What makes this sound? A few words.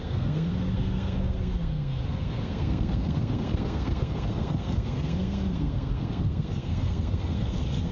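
race car engine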